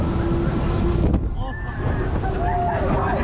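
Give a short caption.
Wind rushing and buffeting over the microphone on a fast-moving fairground ride, with voices letting out long, drawn-out cries over it several times.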